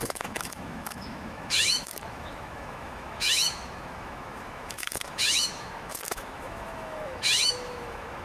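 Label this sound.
songbird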